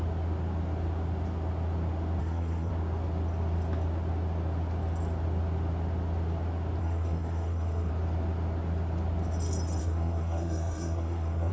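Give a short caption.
Steady low mechanical hum, like a running appliance motor, unchanging throughout.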